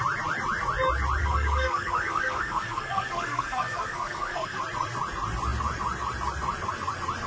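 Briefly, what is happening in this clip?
Ambulance sirens wailing, rising and falling in pitch.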